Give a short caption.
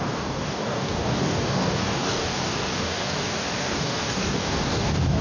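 Thunder from a very close lightning strike.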